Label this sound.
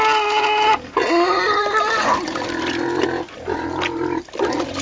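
pig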